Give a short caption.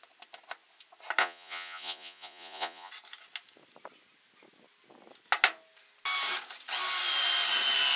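A cordless drill bores into a wooden block in short, stop-start bursts.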